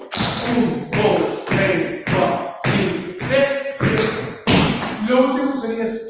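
Shoes striking a hard polished floor in a quick run of dance steps (taps, digs and touches), about two strikes a second, with a voice over them.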